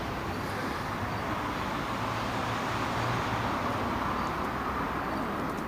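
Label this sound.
animal squeak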